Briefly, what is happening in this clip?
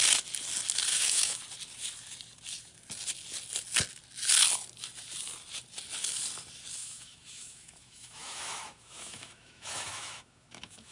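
Dry floral foam, dusted with gym chalk and baby powder, being crushed and crumbled between the fingers. It gives irregular crackly crunching in bursts.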